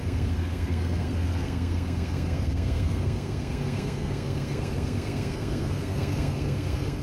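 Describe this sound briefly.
A vaporetto water bus's diesel engine running with a deep, steady rumble, with water rushing along the hull and wind buffeting the microphone.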